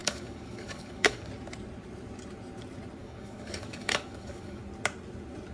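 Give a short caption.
Cardboard snack box and its paper tab handled by hand.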